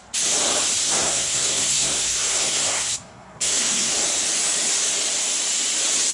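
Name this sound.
spray paint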